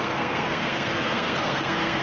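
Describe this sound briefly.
John Deere 5075E 4WD tractor's diesel engine running steadily under load while a tractor-mounted gear-drive rotavator tills the soil, a dense mechanical clatter over a steady engine drone.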